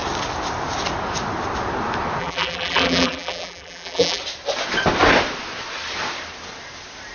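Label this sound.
voice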